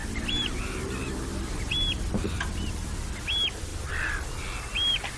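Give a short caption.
Many gulls and other shorebirds calling.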